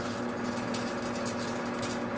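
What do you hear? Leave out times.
Microwave oven running with a steady hum, under a fast, irregular crackle from an SOS steel-wool pad and a pencil burning and sparking inside it.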